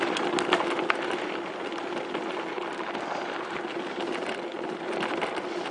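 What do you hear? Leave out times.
Mountain bike descending rocky dirt singletrack: a steady crunch and rattle of tyres over loose stones, with frequent clicks and a few harder knocks from the bike. It is muffled by fabric rubbing on a phone microphone tucked into the rider's jersey.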